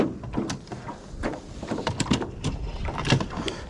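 Scattered light clicks and knocks over a steady low rumble, from a rod and baitcasting reel being handled and cranked in a small boat during a lure retrieve.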